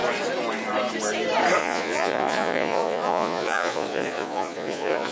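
Crowd chatter: many people in an audience talking among themselves at once, overlapping voices with no single speaker standing out. It cuts in suddenly just after the start.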